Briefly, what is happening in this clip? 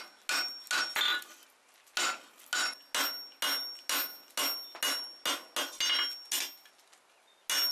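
Hand hammer striking a red-hot 1¼ by 3/16 inch flat steel bar on the anvil, drawing out a taper.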